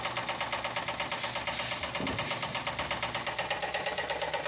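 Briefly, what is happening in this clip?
Ford Escape turbocharged four-cylinder EcoBoost engine running steadily with a loud, fast, even knocking from the bottom end. It is rod knock on cylinder 4: the lower rod bearing is completely gone.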